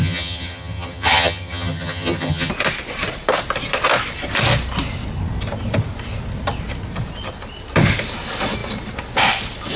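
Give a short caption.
Irregular clicks, knocks and rustles of hands working wiring and a plastic trim panel in a car's boot.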